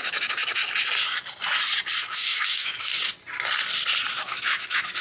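1000-grit sandpaper rubbed by hand over a brake caliper housing around the piston bore, a dry scratchy hiss of quick back-and-forth strokes, cleaning off rust so the piston can move freely. It breaks off briefly twice and stops near the end.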